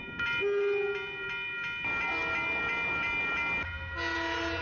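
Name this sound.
train horn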